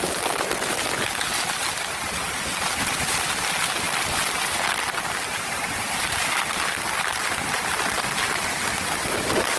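Steady, loud rush of a waterfall and the river below it in flood, carrying a very large volume of water.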